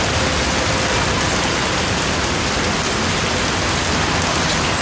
Ladies Mile - Ladies Mile Vs Weedwacker